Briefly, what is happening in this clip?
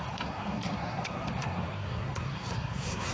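Close-up chewing and lip-smacking while eating cooked mushrooms.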